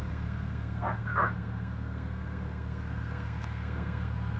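Ship's engine running with a steady low hum, heard on deck.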